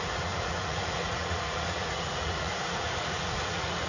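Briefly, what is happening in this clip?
Claas Lexion 760 TerraTrac combine harvester running steadily while harvesting maize, with a tractor running alongside it: a continuous machine drone carrying several steady whining tones.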